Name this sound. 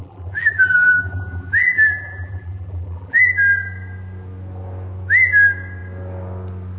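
whistling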